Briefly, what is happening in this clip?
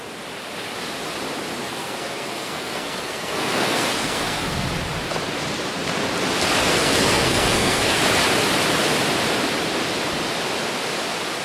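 Ocean surf breaking and washing over a rocky shore.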